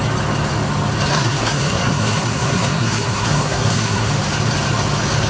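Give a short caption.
Engine idling with a steady, deep hum that does not change.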